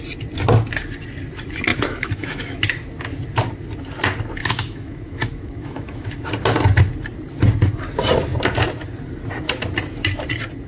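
Irregular light clicks and clacks of plastic parts and tools being handled on a workbench, including a multimeter's rotary dial being turned.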